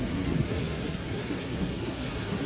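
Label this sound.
wind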